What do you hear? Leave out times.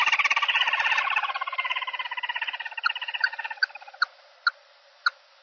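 Recorded calls of a common emerald dove played as a trapping lure.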